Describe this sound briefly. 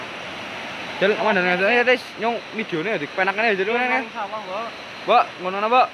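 Steady rush of river water running under the bridge, with men's voices talking in short bursts over it.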